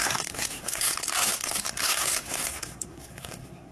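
Crinkling of a foil trading-card pack wrapper as cards are handled, loudest for the first two and a half seconds, then softer.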